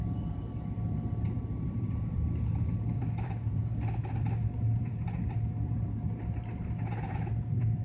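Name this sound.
jet airliner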